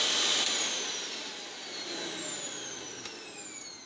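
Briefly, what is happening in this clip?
Mixer grinder motor running at full speed with a high whine.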